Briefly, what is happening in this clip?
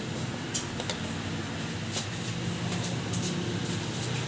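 A steady low mechanical hum from a running motor, its droning tone shifting in pitch a couple of times.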